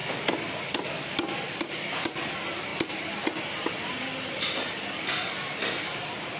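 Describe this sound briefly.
A knife chopping fish on a wooden chopping block.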